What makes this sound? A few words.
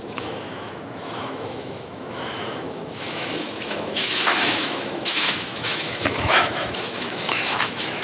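footsteps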